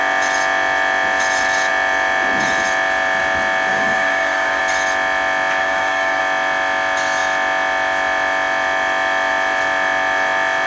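Keurig single-cup coffee brewer buzzing steadily while it brews, its pump pushing hot water through the K-cup as coffee streams into the cup. Brief hissing spurts come and go every second or two.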